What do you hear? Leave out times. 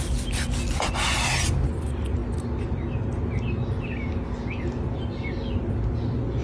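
A knife sawing through a crusty grilled steak pinwheel in quick rasping strokes.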